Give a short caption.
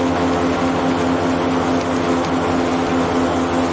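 Airboat engine and propeller running steadily at speed, loud.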